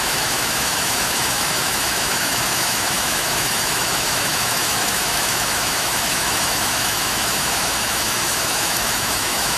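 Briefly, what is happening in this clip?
Steady rain falling on tropical foliage at night, an even hiss that holds without a break.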